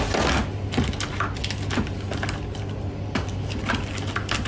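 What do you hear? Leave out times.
Light clicks and clacks of small parts and tools being handled on a workbench, scattered irregularly.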